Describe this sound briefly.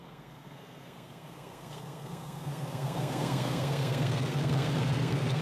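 Freight train of tank wagons passing close by.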